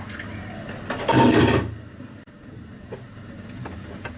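Water poured from a bowl into a pan of curry, a short splashing rush about one and a half seconds in, followed by a few faint clicks.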